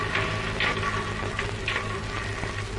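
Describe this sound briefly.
Rotary telephone being dialled: scattered faint clicks over the hiss, crackle and steady low hum of an old film soundtrack.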